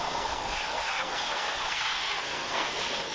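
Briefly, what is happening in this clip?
Pressure washer running steadily, its wand spraying a hissing jet of water onto a stripped-down metal ATV frame to clean it.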